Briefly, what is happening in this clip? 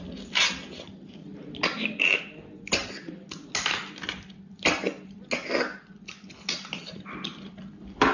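Close-miked eating by hand: fingers mixing rice against a stainless steel plate, and chewing with many quick, irregular crunches and mouth clicks as raw wild eggplants are bitten.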